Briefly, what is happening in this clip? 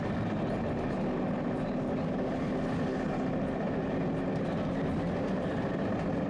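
Cabin noise of a ZiU-682G-016.05 trolleybus under way: a steady, loud rumble of road and body noise with a faint electric motor whine that slowly rises and falls in pitch, and an occasional knock.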